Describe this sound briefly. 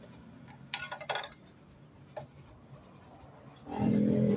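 Metal tools and steering parts clinking sharply a few times during motorcycle steering-head bearing work.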